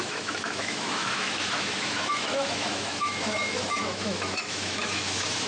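Beaten egg sizzling as it is poured and spreads on a hot iron teppan griddle, a steady frying hiss. A metal spatula clinks a couple of times and scrapes and clatters on the griddle near the end.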